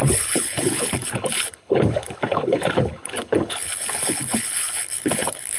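Sea water slapping and splashing against the hull of a small fishing boat, in irregular surges, with sharper knocks at the start and about one and a half seconds in.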